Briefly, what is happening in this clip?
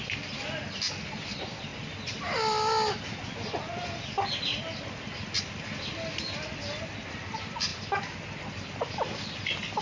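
Chickens clucking softly now and then.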